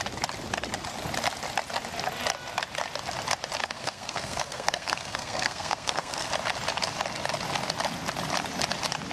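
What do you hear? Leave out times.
A column of shod horses walking on a paved road: a dense, irregular clip-clop of many hooves.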